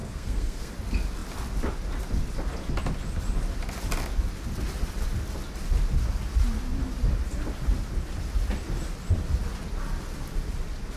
dry rock garden, Nanzenji, Kyoto - it rains, shues in plastic bags